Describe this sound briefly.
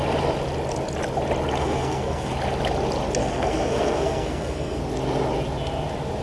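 Kayak paddle strokes in the water, with small splashes and drips from the blades, over a steady low rumble.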